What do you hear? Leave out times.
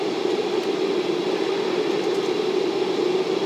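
Steady engine and airflow drone heard inside a jet airliner's cabin as it taxis.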